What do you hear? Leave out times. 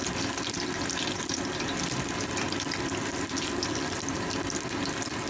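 Egg rolls deep-frying in hot oil: a steady sizzle with constant fine crackling and popping.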